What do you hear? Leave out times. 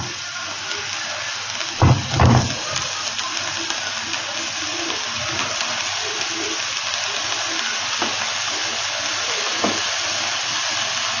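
Chopped onions sizzling in ghee in a nonstick frying pan, a steady hiss.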